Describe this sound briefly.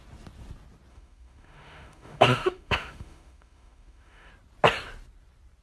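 Boston terrier giving short, gruff, cough-like woofs in little groups of one to three.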